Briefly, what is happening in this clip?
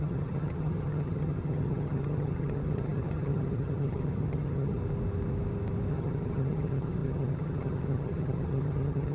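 Airbus A319 cabin noise heard from a window seat: the steady roar of the engines and the airflow.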